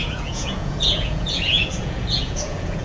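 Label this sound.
bird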